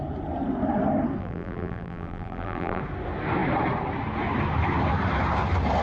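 Military fighter jet flying past, its engine noise a rushing roar that grows louder from about halfway through.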